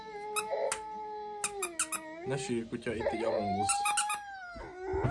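A dog giving long, drawn-out howling whines: one held note that sags slightly and stops about two seconds in, then a higher held note near the end. A few sharp clicks fall in between.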